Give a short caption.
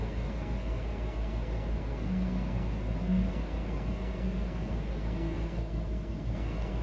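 Steady low rumble of background noise, with a few short faint hums now and then.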